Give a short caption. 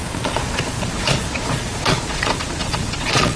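Irregular light clicks and taps of a Phillips screwdriver working small screws out of a plastic data logger housing, with a few sharper knocks among them.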